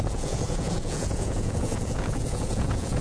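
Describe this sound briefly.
Wind buffeting the microphone of a phone held at the window of a train running at full speed, over the train's steady low rumble.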